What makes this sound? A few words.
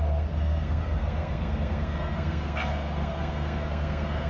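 truck engine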